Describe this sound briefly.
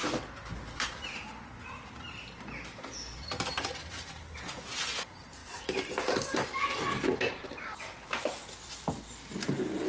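Paper flour bag rustling and flour being poured into a plastic food processor bowl.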